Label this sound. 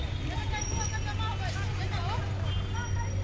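traffic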